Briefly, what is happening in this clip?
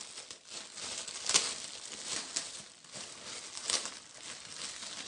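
Thin clear plastic bag crinkling and crackling as it is pulled off a folded cloth by hand, in irregular sharp crackles.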